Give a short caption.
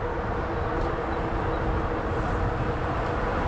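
Riding noise on a Zota Zephyr fat-tire electric bike: a steady, fluttering low rumble of wind and rolling, with a steady whine from the bike underneath.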